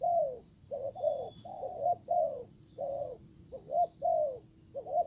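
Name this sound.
dove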